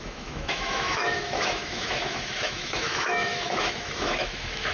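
A spatula stirring and scraping a lote fish and spice mixture around a frying pan over a low sizzle. Several sharp knocks against the pan, the loudest about a second in and a little past three seconds in, ring briefly.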